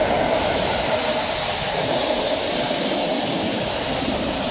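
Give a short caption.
Freight train of open goods wagons rolling past at close range behind an electric locomotive.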